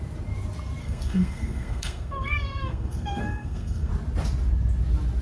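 Domestic cat meowing: one wavering meow about two and a half seconds in, followed quickly by a shorter one. A sharp click comes just before the first meow.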